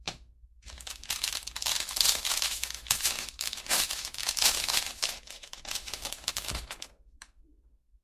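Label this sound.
card pack wrapper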